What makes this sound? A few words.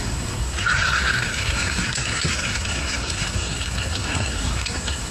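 brake bleeder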